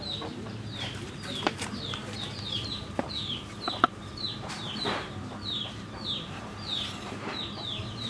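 Chicks peeping continually, short falling chirps several a second, with a few sharp taps of a knife on a wooden chopping block as mushrooms are sliced; the loudest tap is about three and a half seconds in.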